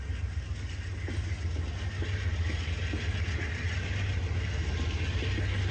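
Amtrak passenger coaches rolling past, steel wheels clattering on the rails over a steady low rumble, getting louder as the train picks up speed.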